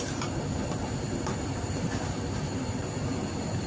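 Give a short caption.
Metal spoon clinking against an enamel pot a few times while stirring chunks of goat meat, onion and peppers, over a steady hiss.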